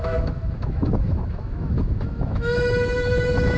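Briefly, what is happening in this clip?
15-inch-gauge railway locomotive whistles sounding over the steady rumble and clatter of a running train.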